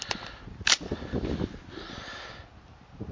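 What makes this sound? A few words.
gunfire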